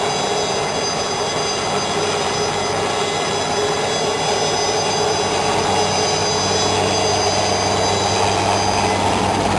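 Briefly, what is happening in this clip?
Alouette III helicopter hovering close overhead as it comes in to land on a ship's flight deck.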